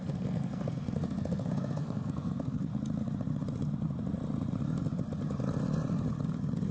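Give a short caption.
Trials motorcycle engines running at low revs as the bikes pick their way over rough ground.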